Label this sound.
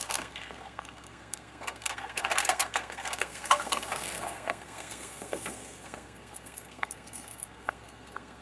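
cans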